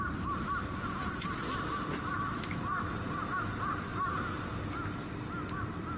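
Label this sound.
bird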